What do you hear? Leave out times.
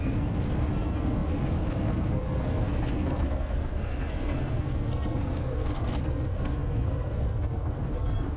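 Steady wind noise on the microphone with a rolling rumble from a mountain bike being ridden, going on without a break.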